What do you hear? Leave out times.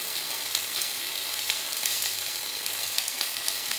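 Chicken thigh pieces searing in olive oil in a frying pan on high heat: a steady sizzle with faint crackles.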